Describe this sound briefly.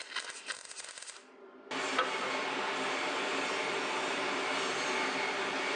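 Metalworking on a steel exhaust pipe: scraping and clattering of tools on metal.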